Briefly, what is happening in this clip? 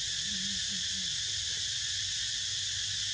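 Steady insect chorus: a continuous high-pitched buzzing hiss that holds unchanged throughout.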